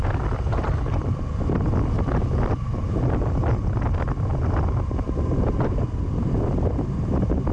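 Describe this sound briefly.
Steady wind buffeting on the microphone of a rider's camera aboard a slowly ridden Suzuki V-Strom 250SX motorcycle, with the bike's single-cylinder engine running beneath the low rumble.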